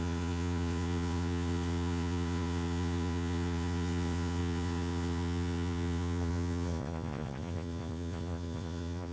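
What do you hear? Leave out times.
Parsun F5 5 hp four-stroke outboard motor running at a steady high throttle, driving an inflatable boat at speed.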